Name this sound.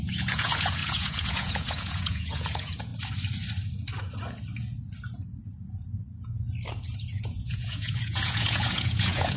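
water splashing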